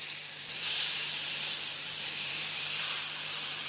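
Bone-in lamb pieces sizzling as they sear fat side down in a hot frying pan of rendered lamb fat. It is a steady hiss that gets louder about a second in as more pieces go into the pan.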